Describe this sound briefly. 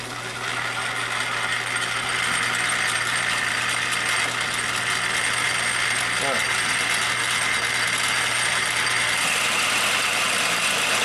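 Metal lathe starting up and running, turning a small part in its chuck during a roughing cut: a steady motor hum with cutting noise.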